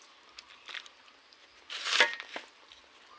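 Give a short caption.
Metal ladle scooping wet rice in an aluminium pot, knocking and scraping against the pot with irregular clinks, several of them ringing briefly, along with wet sloshing of the broth.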